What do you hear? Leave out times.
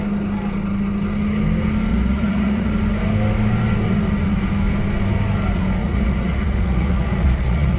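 Scania K230UB bus's five-cylinder diesel engine, heard inside the passenger cabin, idling steadily at a stop.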